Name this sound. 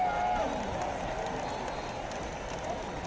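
crowd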